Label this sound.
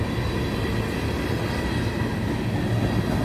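freight train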